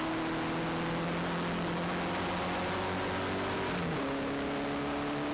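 Onboard engine note of a single-seater racing car under acceleration, its pitch climbing steadily, then dropping abruptly at an upshift about four seconds in before climbing again, under a loud rush of wind on the microphone.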